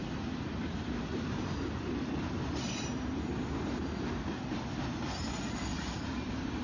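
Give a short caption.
Freight train autorack cars and flatcars rolling past: a steady rumble with wheels clacking over rail joints, and several short, high-pitched wheel squeals.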